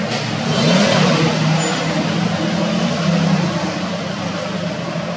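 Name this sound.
vehicle engine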